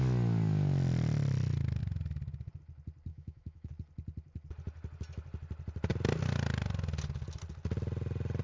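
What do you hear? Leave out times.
Honda Trail 125 (CT125) single-cylinder engine through a Yoshimura straight-through Cyclone full exhaust, revved in repeated throttle blips. Between the blips it falls back to a loping idle with each firing pulse audible, and now and then it holds a steady higher speed.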